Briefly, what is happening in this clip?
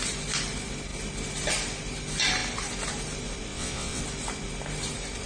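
Origami paper being folded and pressed by hand: faint handling of the paper with about half a dozen short sharp clicks and taps.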